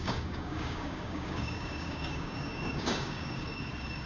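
Stadler metro train standing at a station, with a sudden clunk at the start as its doors open, then a steady rumble. A thin, steady high tone holds from about one and a half seconds in.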